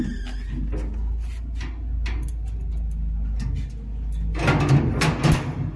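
Rubbing and rustling of a handheld phone's microphone against clothing as it is carried, over a steady low rumble, with a cluster of knocks and clatter about five seconds in.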